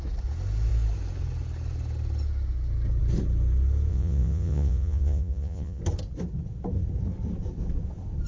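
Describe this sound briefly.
Off-road vehicle's engine running at low speed while crawling up a rocky dirt trail, a steady low rumble that swells and dips with the throttle. Scattered clicks and knocks run through it.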